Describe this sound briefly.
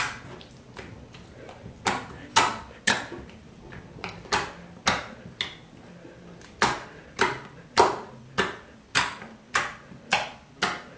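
Fingertip poking a runny clear slime, each poke making a sharp wet click as the slime lets go of the finger.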